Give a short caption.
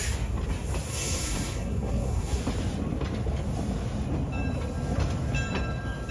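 Small narrow-gauge steam locomotive, a 1907 Baldwin, working with repeated hissing chuffs of exhaust steam.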